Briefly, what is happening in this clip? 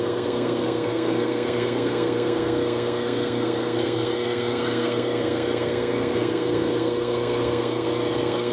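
KMG-style belt grinder driven by a Leeson electric motor running steadily, with a constant hum under an even hiss as the steel cleaver blade is ground against the belt.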